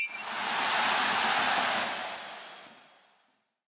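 Stadium crowd noise, an even wash of applause and cheering that swells in the first second, holds, then fades out to silence about three and a half seconds in. A brief high tone sounds at the very start.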